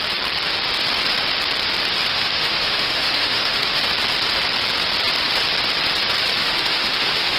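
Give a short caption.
Steady, loud static-like hiss from the onboard camera's recording, with no distinct engine note or other event standing out.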